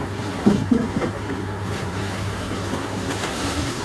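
Handling noise of a Canon Extender EF1.4x II being turned in gloved hands: a few soft knocks about a second in and a brief rustle near the end, over a steady low room hum.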